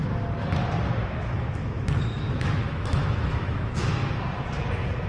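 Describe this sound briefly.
Basketball bounced on a hardwood gym floor, a few separate, irregularly spaced bounces, with occasional short sneaker squeaks, in a large gymnasium.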